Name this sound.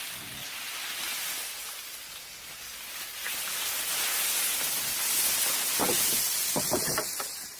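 rooster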